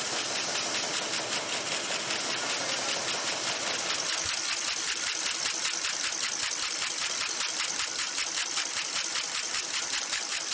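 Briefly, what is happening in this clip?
Can-end production line machinery running.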